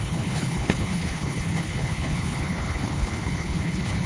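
5-inch gauge miniature steam locomotive simmering in steam: a steady hiss with a few faint clicks.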